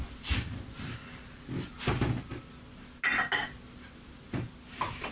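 Knocks and clatter from handling a glass baking dish and kitchen things on a table, roughly one every second, with a brighter double clink near the middle.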